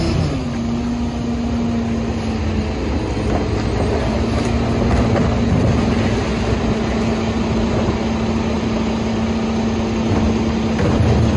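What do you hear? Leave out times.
Kenworth garbage truck's diesel engine and rear-loader hydraulics running with a steady hum.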